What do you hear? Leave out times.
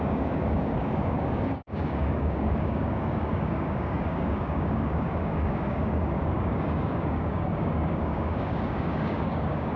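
Steady hum of road traffic on a multi-lane highway below, with passing cars and trucks blended into one continuous noise.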